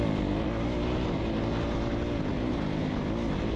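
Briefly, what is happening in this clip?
Motocross bike engines heard from the rider's seat.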